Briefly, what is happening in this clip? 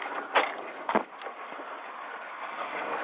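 Cabin sound of a Toyota Starlet KP62 rally car with a 4A-GE engine running at low speed as it rolls over gravel.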